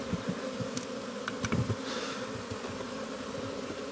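Honeybees buzzing steadily in the air around open hives, bees just shaken out of a queenless nucleus. A couple of faint clicks come about one and a half seconds in.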